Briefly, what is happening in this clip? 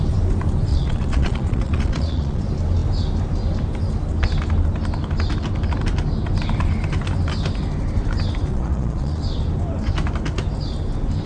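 Typing on a computer keyboard, a steady run of key clicks, over a steady low hum.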